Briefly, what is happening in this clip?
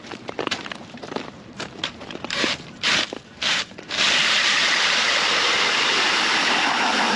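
Cordless drill spinning an ice auger into lake ice: scattered knocks and handling sounds.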